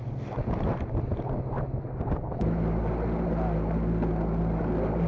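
Boat running at speed through chop: wind buffeting the microphone and the hull knocking and splashing through waves. About two and a half seconds in this gives way to the steady drone of the outboard motor running at speed over the wake.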